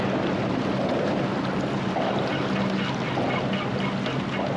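Wind on the microphone and water lapping against a small boat's hull in soft swells about once a second, over a steady low hum.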